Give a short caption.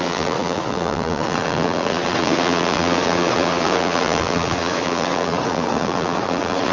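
Small freshwater lake waves breaking and washing up on a sandy, boulder-strewn shore.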